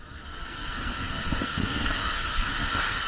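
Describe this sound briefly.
Rushing water and wind on the microphone as a raft tube slides down an enclosed water slide.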